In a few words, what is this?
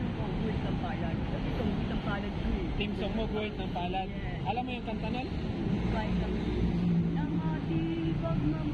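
road traffic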